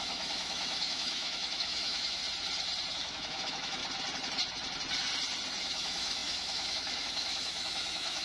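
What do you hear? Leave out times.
Homemade engine-driven circular saw bench ripping teak boards: the engine runs steadily under load while the big blade cuts through the wood with a continuous high whine.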